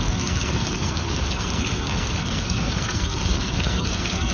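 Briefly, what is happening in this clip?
Water trickling steadily through a small backyard pond's rock stream, with short splashes now and then, several times, from a white-throated sparrow bathing in the shallows.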